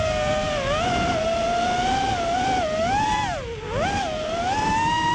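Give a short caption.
Racing quadcopter's four Emax 2205 2600kv brushless motors spinning DAL 5045 three-blade props, whining as heard from a camera mounted on the quad. The pitch swoops up and down with the throttle.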